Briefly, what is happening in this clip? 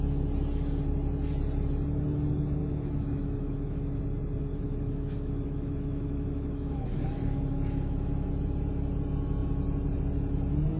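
Diesel engine of Stagecoach bus 19653 running steadily, heard from inside the passenger saloon.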